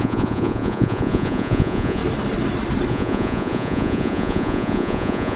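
Bench drill press running steadily, its twist bit boring into steel and throwing off curled metal chips.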